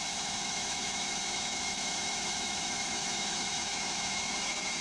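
Small Hercus CNC lathe taking a turning cut in 2011 aluminium with an insert tool. The spindle drive runs steadily with a high whine, over a constant hiss from the spray-mist coolant.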